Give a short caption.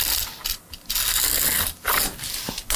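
A pen drawing marking lines along an acrylic quilting ruler onto quilted fusible fleece.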